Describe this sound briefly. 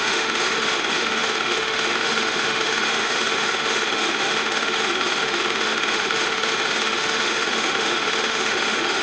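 Movie projector running, very loud: a rapid, even mechanical clatter of the film being advanced, over a steady whine.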